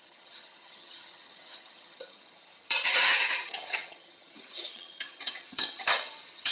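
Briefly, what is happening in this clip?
A steel spoon clinking and scraping against a stainless steel bowl while stirring a thick batter, in quick runs of ringing metal clinks.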